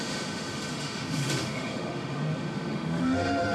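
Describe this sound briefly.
Ride noise inside a Muni transit vehicle.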